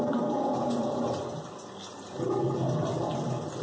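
Two rough, breathy vocal rushes from a man, each about a second long: one at the start and one just past halfway.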